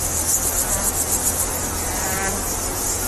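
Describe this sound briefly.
Field insects stridulating: a continuous shrill, high-pitched chirring made of rapid, evenly spaced pulses.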